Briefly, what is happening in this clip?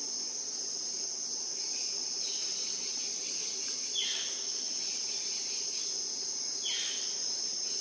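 Insect chorus: a steady high-pitched buzz of insects.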